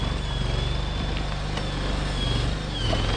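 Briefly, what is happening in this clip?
Tracked stand-on mini skid steer running steadily under load while it pushes dirt.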